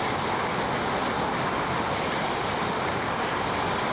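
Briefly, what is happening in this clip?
Very heavy rain pouring down in a steady, unbroken rush.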